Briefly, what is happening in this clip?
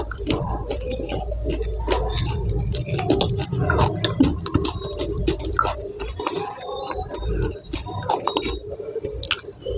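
A person eating close to the microphone: chewing and crunching, with a spoon clicking and scraping against a glass.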